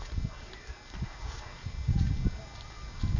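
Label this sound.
thuds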